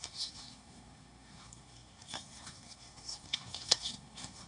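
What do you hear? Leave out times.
Die-cut flake stickers crinkling and rustling as they are shuffled and sorted in the hands: quiet, with irregular sharp little crackles and clicks throughout.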